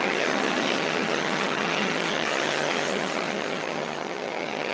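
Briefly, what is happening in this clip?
Ocean surf: a steady rushing wash of waves that swells and eases a few times.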